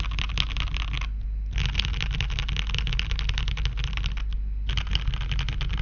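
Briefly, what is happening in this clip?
Typing on a Prophet mechanical keyboard fitted with lubed milky-top Gateron Yellow linear switches on a polypropylene plate.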